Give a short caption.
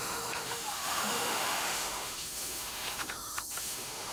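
Garden hose running, a steady spray of water.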